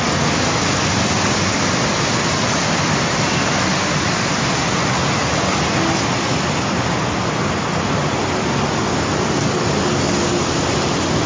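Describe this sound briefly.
Steady road traffic noise.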